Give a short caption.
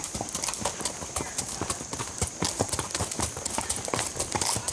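Several horses walking on a gravel trail, hooves clopping in a dense, uneven patter.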